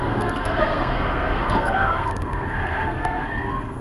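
Steady car road noise at highway speed, with a wavering tyre squeal from about half a second in until shortly before the end.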